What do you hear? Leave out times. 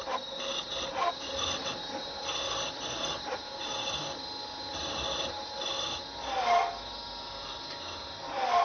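Workshop tool noise in metalwork.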